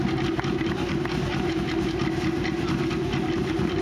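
Fast, continuous Polynesian drumming: a rapid, even roll of strikes that carries on without a break.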